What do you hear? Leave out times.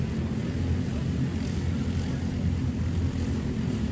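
A steady, loud low engine drone.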